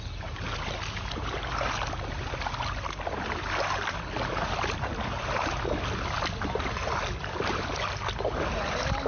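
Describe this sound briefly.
Wind buffeting the microphone outdoors: a steady low rumble broken by frequent crackles and gusts.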